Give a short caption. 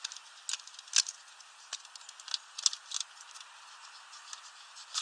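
Feral pigeon pecking seed from a plastic window feeder tray: irregular sharp taps of its beak, often in quick runs.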